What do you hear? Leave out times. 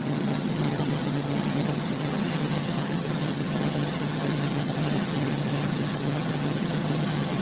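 Robinson R44 helicopter in flight, heard from inside the cabin: the steady hum of engine and rotors with rushing airflow, unchanging throughout.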